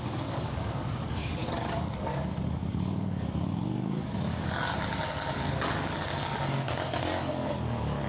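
Motorcycle engines running steadily, a low continuous rumble, mixed with street traffic.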